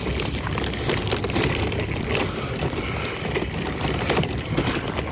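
Pet stroller being pushed along a concrete sidewalk, its wheels and frame giving off scattered, irregular clicks and light rattles over a low rolling rumble.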